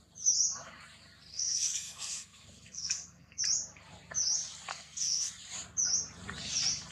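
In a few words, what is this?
bird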